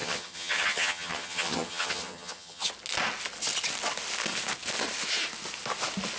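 Bubble wrap crinkling and rustling in the hands as a paintball loader is unwrapped, with irregular crackles and one sharp snap about three seconds in.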